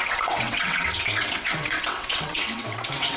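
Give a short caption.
Hot oil bubbling and crackling steadily around a breaded chicken leg deep-frying in a saucepan.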